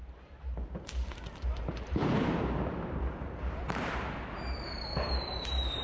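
Street fireworks and firecrackers going off: a run of sharp bangs with two loud blasts, about one and a half and three and a half seconds in. Near the end comes a high whistle that falls slightly in pitch.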